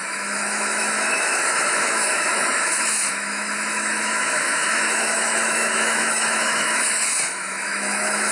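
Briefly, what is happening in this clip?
Breville 510XL juice fountain's electric motor and spinning cutting disc running with a loud, steady whir.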